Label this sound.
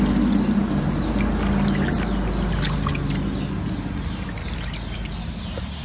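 water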